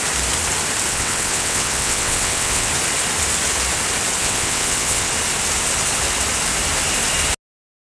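Very heavy rain pouring onto a flooded street, a steady hiss with a low rumble underneath; it stops abruptly near the end.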